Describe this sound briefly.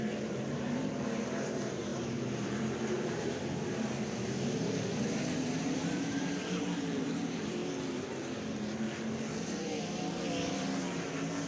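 A field of 410 winged sprint cars running laps on a dirt oval, several V8 engines overlapping and rising and falling in pitch as the cars go through the turns and down the straights.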